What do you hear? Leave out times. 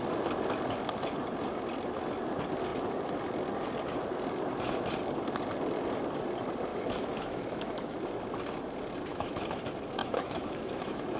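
1/8th-scale ridable train rolling along its track.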